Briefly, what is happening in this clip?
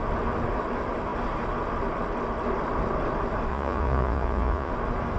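Lyric Graffiti e-bike riding along a paved street: a steady rush of wind on the microphone and tyre noise, with a faint steady hum underneath.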